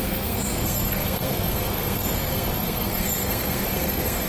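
Outdoor background: a steady low rumble with faint short high-pitched chirps about once a second and a single sharp click just over a second in.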